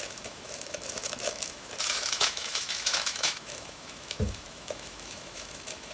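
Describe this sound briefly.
Packaging crinkled and torn open by hand.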